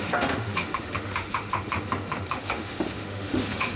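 Crinkle-cut knife chopping small green fruits on a wooden chopping board, a rapid even run of knocks about five a second. After a short pause there are two more cuts near the end.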